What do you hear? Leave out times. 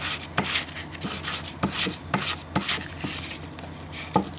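Steel knife blade stroked back and forth on a sheet of sandpaper laid flat on a bench, sharpening it.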